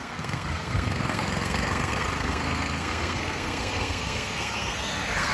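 Road traffic: a motor vehicle's engine running close by as a steady low rumble, with a wider hiss swelling about four and a half seconds in as a vehicle passes.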